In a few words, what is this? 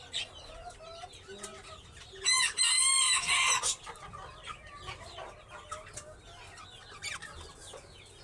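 rooster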